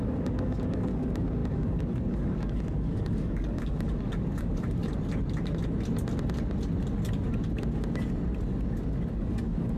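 Airbus A320neo cabin noise while rolling on the ground just after landing: a steady, loud low rumble from the wheels and engines. Many quick clicks and rattles come through it, thickest in the middle.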